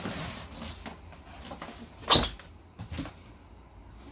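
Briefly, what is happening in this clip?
Handling of a polystyrene packing box being moved and set down on a wooden floor: rubbing and scraping with a series of sharp knocks.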